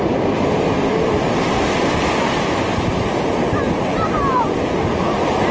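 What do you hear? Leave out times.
Ocean surf washing steadily onto the shore, with wind rushing on the microphone.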